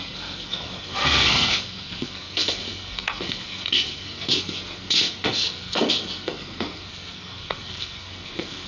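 Scattered short clicks and knocks of tack and handling around a horse standing in cross-ties, with a brief rustle about a second in.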